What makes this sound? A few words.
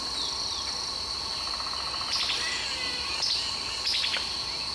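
owl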